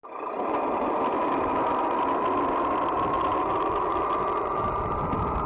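Small electric motor and gear drive of an RC scale crawler whirring steadily under load as it climbs. The whir starts abruptly about a quarter second in.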